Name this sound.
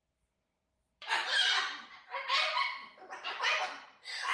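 cockatoo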